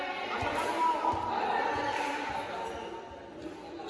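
A volleyball bouncing several times on a hard indoor court floor, with voices of players calling out over it.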